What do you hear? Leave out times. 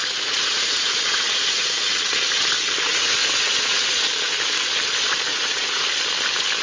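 Buffalo meat frying in hot oil in an aluminium pot: a loud, continuous sizzle and crackle.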